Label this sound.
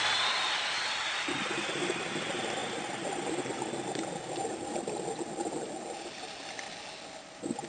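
scuba bubbles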